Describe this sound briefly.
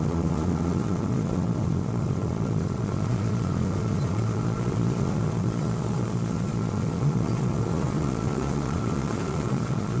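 Perodua Axia's engine droning steadily under way, heard inside the cabin over tyre and road noise.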